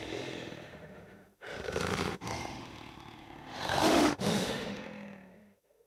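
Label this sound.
big cat roar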